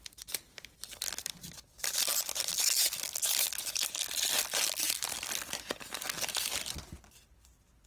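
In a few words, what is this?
foil wrapper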